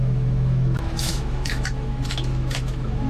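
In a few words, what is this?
engine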